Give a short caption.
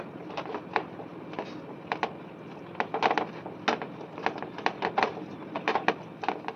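Fingers mixing a wet spice paste on a plate.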